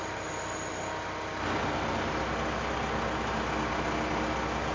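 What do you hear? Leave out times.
Caterpillar telehandler's diesel engine running as the machine drives and works, the engine sound changing abruptly a few times.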